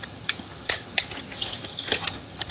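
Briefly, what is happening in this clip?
Pink waxed-paper wrapper of a 1985 Garbage Pail Kids pack being torn open and crumpled.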